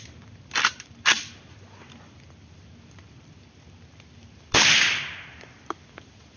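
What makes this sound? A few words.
shotgun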